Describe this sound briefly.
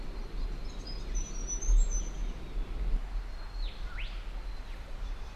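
Steady rush of a small rocky forest creek with birds calling over it. High chirps come first.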